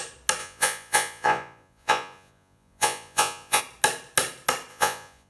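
Hammer blows on wood: about a dozen sharp strikes at roughly three a second, in two runs with a short pause in the middle, tapping wooden dowels into a pine bed-frame rail during flat-pack assembly.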